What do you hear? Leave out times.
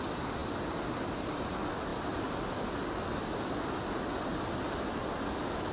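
Pond outlet waterfall pouring in a steady, unbroken rush of water, running high and full after heavy rain.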